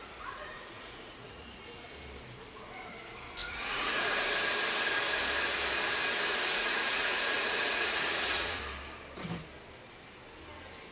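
Hand-held hair dryer switched on about three and a half seconds in, blowing steadily with a faint whine over the rush of air for about five seconds, then switched off and winding down, followed by a short click.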